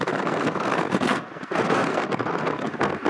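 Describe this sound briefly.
Strong wind buffeting the microphone.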